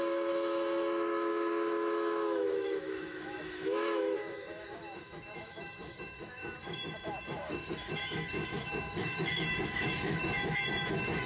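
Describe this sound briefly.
Steam locomotive whistle sounding several notes at once for a grade crossing.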